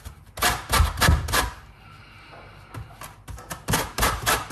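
Kitchen knife chopping on a cutting board, cutting orange peel into thin strips: a few sharp strikes in the first two seconds, a pause, then a quicker run of strikes near the end.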